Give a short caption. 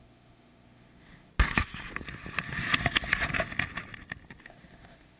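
Shallow river water splashing and sloshing close to the microphone, with knocks and rustles, as a hooked grilse is grabbed and landed by hand.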